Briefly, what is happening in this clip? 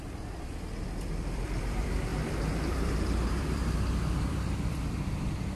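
Mercedes-Benz coach driving slowly past.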